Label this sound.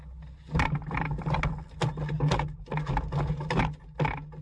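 outboard motor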